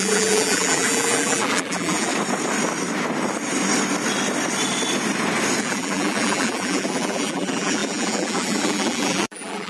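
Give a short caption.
Auto-rickshaw's small engine running and road and traffic noise heard from inside the open-sided cab on the move.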